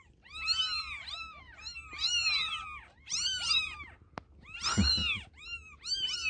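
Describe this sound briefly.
A litter of newborn kittens mewing without pause, many short high-pitched cries from several kittens at once, overlapping.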